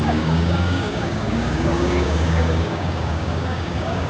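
Car engines running in slow city traffic as cars pass close by, a steady low rumble, with the voices of passers-by talking over it.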